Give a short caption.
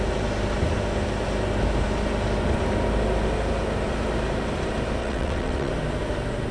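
Car engine heard from inside the cabin, pulling away from a stop and picking up speed, its pitch rising and dropping back several times as it shifts up through the gears, with road rumble beneath.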